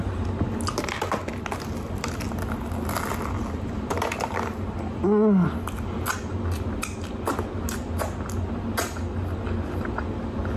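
Close-up chewing and wet lip-smacking of a man eating a bite of burger, many small clicks and smacks. About four and a half seconds in comes one short, loud hummed 'mmm' of enjoyment that rises and falls in pitch.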